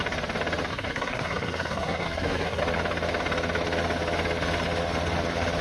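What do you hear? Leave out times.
Rescue helicopter's rotors and engine running, a loud steady drone that holds unchanged throughout.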